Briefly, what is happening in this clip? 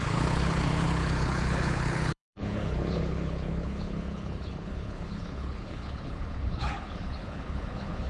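Diesel tour buses running close by as they pull away and drive past, with blasts of a multi-note telolet air horn. The sound is in three sections, each broken off by a brief dead silence.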